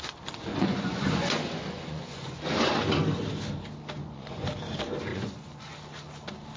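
Round wooden fence posts scraping and knocking as they are dragged off a pickup truck's bed, with a sharp knock about one and a half seconds in and more scraping about two and a half seconds in. A steady low hum runs underneath.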